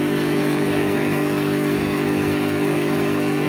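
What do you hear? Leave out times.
Aquarium pump humming steadily, a low electrical hum with a faint hiss behind it.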